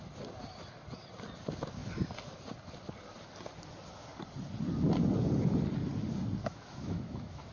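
Thuds of rugby players' feet running on grass and balls being handled, with a few sharp knocks and distant voices; a louder run of low thumps comes about four and a half seconds in and lasts two seconds.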